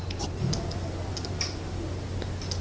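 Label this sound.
clicks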